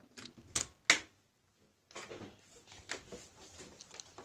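Fingertips tapping a phone's touchscreen while typing a short message: a few sharp taps, the two loudest about a second in, then after a brief pause a run of softer taps and light handling rustle.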